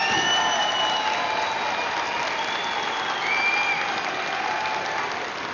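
A large audience applauding: the clapping swells quickly at the start and eases off gradually toward the end.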